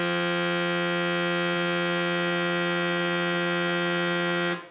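Steady, buzzing electrically driven tone, rich in overtones, from the vibration driver shaking a strand of cooked spaghetti at an audible frequency to set up surface waves on the water. It cuts off abruptly near the end.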